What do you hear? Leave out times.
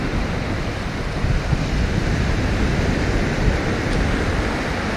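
Sea surf washing on the shore: a steady wash of noise with an uneven low rumble underneath.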